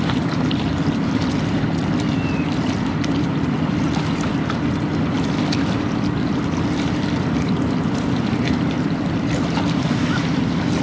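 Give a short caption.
Steady low drone of a motor cruiser's engine running across open water, with a few faint ticks above it.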